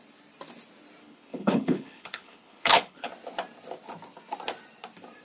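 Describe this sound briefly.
Handling noise at a Stihl MS 170 chainsaw after it has been filled with chain oil: scattered plastic clicks and knocks as the oil bottle is set aside and hands work the saw's tank cap and body.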